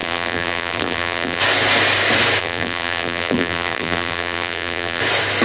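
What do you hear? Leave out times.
Minced beef chilli with kidney beans sizzling in a frying pan while a wooden spatula stirs it, with irregular scrapes and knocks of the spatula against the pan over a steady hiss.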